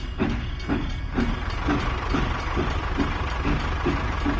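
Battery-powered toy train running on plastic track: a steady motor-and-gear whir with a rhythmic chug about twice a second, getting slightly quicker toward the end.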